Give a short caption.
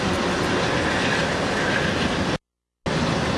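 Passenger cars of a passing train rolling by close at speed: steady rumble and rush of steel wheels on the rails.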